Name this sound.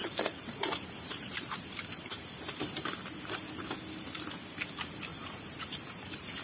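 eating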